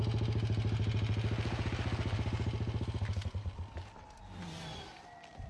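Motorcycle engine running with a fast, even putter, loud at first and dying away about three and a half seconds in. A faint tone then slides slowly downward.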